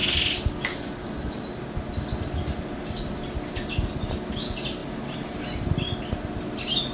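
Canaries chirping: a short buzzy trill right at the start, then scattered short, high chirps and tweets.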